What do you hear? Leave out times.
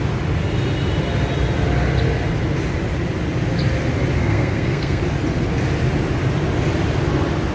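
Steady city street traffic, mostly a low rumble of engines, with a few short high-pitched beeps scattered through it.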